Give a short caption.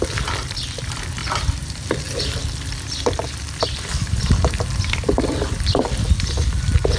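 Wooden spatula scraping and knocking against a steel wok as stir-fried chicken with ginger is turned and scooped out, with frying sizzle underneath; the knocks come irregularly.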